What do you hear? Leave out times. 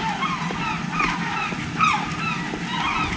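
A flock of birds calling all at once, a dense unbroken chorus of short overlapping calls.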